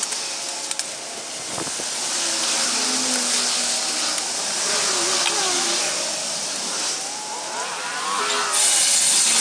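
Leaves and branches rustling and scraping as overgrown brush is cut back and pushed through by hand, with a loud burst of rustling near the end.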